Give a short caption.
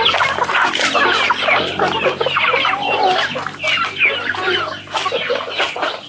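Backyard chickens clucking and giving short chirping calls while feeding, with scattered sharp clicks.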